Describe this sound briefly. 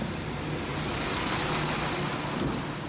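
A motor vehicle passing close by: a steady low engine hum.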